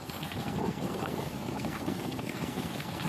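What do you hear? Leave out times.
Wind buffeting the microphone: a steady low rumble.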